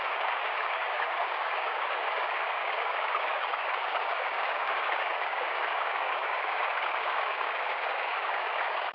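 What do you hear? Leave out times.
A shallow stream rushing over rocks: a steady hiss of flowing water.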